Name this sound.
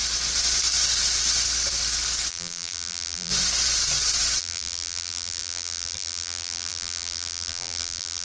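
frying food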